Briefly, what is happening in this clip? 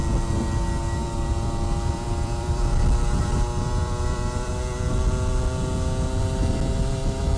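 Sport motorcycle engine accelerating away through the gears.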